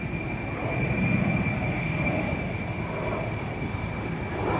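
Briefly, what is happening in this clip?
An airplane passing overhead: a steady low rumble that swells and a high engine whine that falls slowly in pitch.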